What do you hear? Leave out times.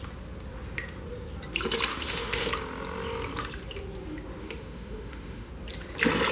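Water splashing in uneven bursts onto a homemade spoon-bladed water wheel and into the basin below.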